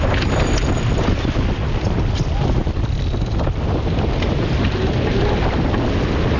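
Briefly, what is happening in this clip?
Wind buffeting the microphone over water rushing past the hull of a Farr 280 sportsboat under sail.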